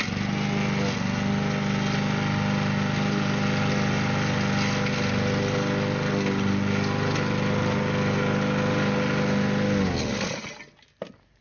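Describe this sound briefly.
Honda walk-behind lawn mower's four-stroke engine running steadily while mowing.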